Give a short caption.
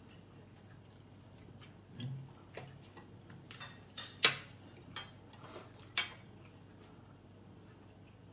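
A person chewing food quietly while eating steak.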